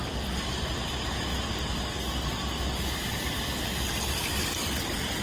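Steady trickle of the last puddle water running away into a drain, with a faint low rumble underneath.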